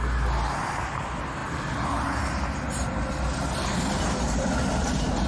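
Tatra T3 tram passing close by, its wheels running on the rails with a steady rumble, loudest about four and a half seconds in as it goes past.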